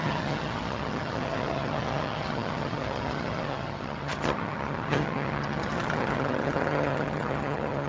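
Steady background of distant road traffic, a continuous rumble and hiss. A couple of sharp clicks come about halfway through and another near the end.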